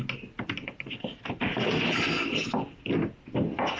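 Illustrated picture card being changed in a wooden kamishibai stage frame: scattered light taps and knocks of card against wood, with a longer sliding scrape of the card about two seconds in.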